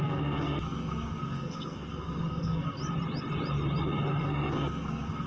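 Short, quick bird chirps over a steady hum; the background noise drops abruptly about a second in and again near the end.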